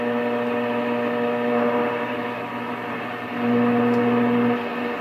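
1934 RCA 128 tube radio's loudspeaker giving a steady mains hum over static hiss while it is tuned between stations. The hum swells for about a second near the end.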